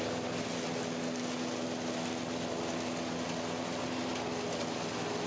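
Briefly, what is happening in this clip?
Cub Cadet Ultima ZTX zero-turn mower's V-twin engine running steadily while mowing.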